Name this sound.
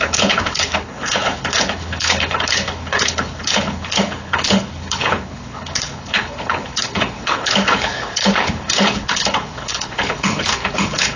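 power tool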